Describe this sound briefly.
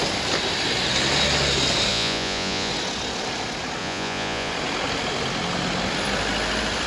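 TY42 2-8-0 steam locomotive working its train away: a steady rush of steam and exhaust.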